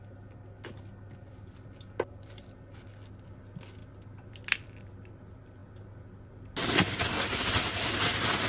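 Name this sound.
plastic bag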